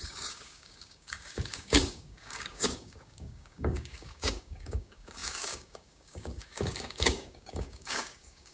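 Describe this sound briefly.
Glossy slime with glitter and bits mixed in being squished, folded and stretched by hand in a glass dish, giving a continuous run of irregular sticky pops, clicks and crackles.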